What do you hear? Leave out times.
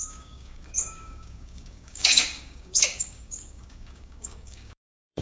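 High-pitched animal squeaks, short and irregularly spaced.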